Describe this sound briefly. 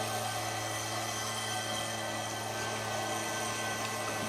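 Gas-powered handheld leaf blower running steadily at a constant throttle, blowing debris.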